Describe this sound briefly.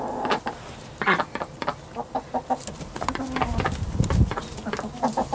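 Chickens calling and rustling in straw bedding, with scattered short clicks and calls.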